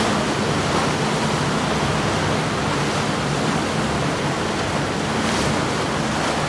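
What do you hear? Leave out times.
Steady rush of wind and water from the boats' wakes.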